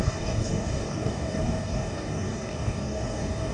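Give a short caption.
SBB regional electric train running past a station platform: a steady rumble of wheels on rails.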